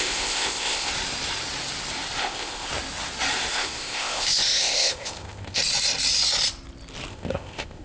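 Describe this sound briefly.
Garden hose spray nozzle jetting water onto a motorcycle's front brake disc and caliper, rinsing off soaked-in degreaser.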